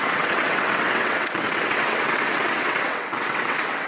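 Fireworks: a dense barrage of rising silver spark streams giving a continuous crackling hiss, with one sharper crack about one and a half seconds in. It thins out and grows quieter near the end.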